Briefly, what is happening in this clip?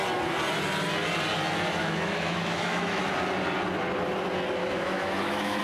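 Several 1500cc banger-racing cars' small engines revving hard together, their pitches rising and falling as the drivers race and slide round the track, with tyres squealing as they spin.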